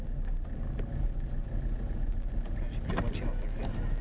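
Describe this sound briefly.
Cabin noise of a car driving slowly on a snow-covered road: a steady low engine and tyre rumble, with scattered sharp clicks.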